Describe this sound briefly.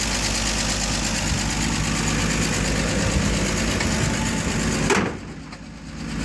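1954 Chevrolet truck's straight-six engine idling steadily, heard up close over the open engine bay.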